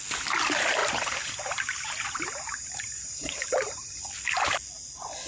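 Irregular splashing and sloshing of water in short, uneven bursts.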